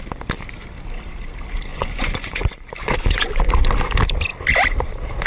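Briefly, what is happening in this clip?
Water gurgling, sloshing and splashing around an underwater camera as it moves under and near the surface, with many sharp knocks and a few loud thumps.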